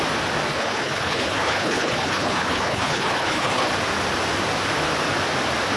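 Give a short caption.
Heavy thunderstorm downpour.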